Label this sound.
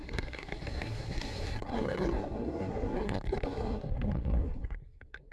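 wind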